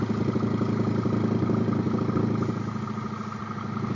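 Small electric airbrush compressor running steadily, a buzzing motor hum with a fast even pulse from its piston.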